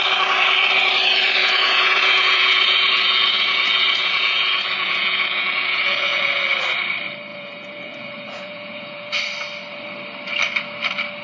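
HO-scale model electric train running along the track, its motor whining and wheels rolling on the rails, then slowing and stopping about seven seconds in. A quieter steady hum with one held tone and a few short sounds follows.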